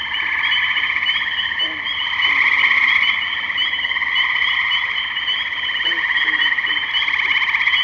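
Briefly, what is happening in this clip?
Dense chorus of many tree frogs calling at once, their overlapping trills merging into a continuous pulsing sound at several pitches.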